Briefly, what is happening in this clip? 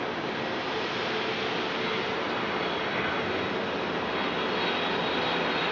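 Twin jet engines of a Boeing 777 on landing approach.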